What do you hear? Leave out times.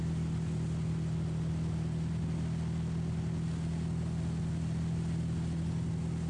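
Tow boat's engine running at a steady speed, a constant low drone with several steady tones, over the rush of the wake water.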